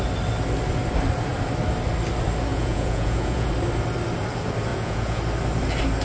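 A steady low machine hum and rumble, even throughout.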